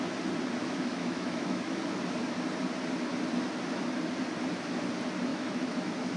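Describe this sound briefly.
Montreal Metro MR-63 rubber-tyred subway car running through a tunnel.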